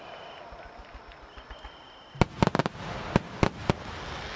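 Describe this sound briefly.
Starmine fireworks.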